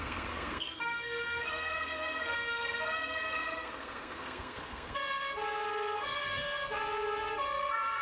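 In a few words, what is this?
siren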